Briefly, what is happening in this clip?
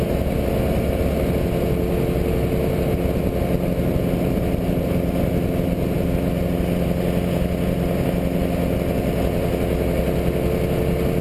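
Prodrive surface-drive mud motor pushing a boat, its engine running at a steady speed in a constant drone.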